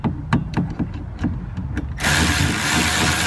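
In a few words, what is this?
power ratchet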